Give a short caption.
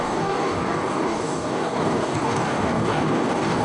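Oxy-acetylene torch flame hissing steadily while it heats steel angle iron.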